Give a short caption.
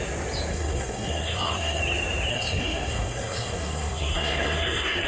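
Birds chirping and singing.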